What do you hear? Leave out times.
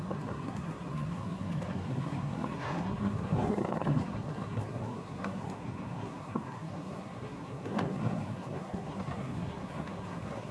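Nissan X-Trail driving over a rough, muddy dirt track, heard inside the cabin: a steady low engine and road rumble with frequent knocks and rattles from the bumps.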